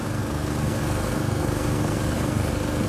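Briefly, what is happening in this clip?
Small motorboat's engine running steadily at cruising speed: a constant, even drone, with water rushing along the hull.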